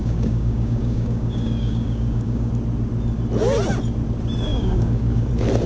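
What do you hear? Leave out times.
Canvas tent bag being handled and opened.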